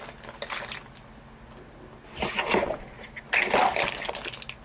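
Plastic packaging crinkling and rustling as a bagged laptop power adapter is handled and pulled from a cardboard box, with a single sharp tap about two and a half seconds in.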